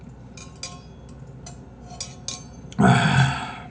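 Light clicks and taps from a stainless steel tumbler being handled, scattered over the first three seconds, then a short, louder breathy sound from the man about three seconds in.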